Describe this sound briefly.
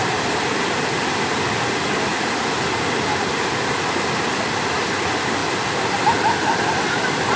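Small waterfall spilling into a shallow rock pool: a steady, even rush of falling water.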